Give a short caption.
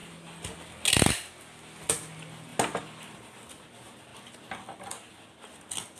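Packing tape being pulled off a handheld tape-gun dispenser and torn off against its blade, in several loud short pulls, with the cardboard box being handled in between.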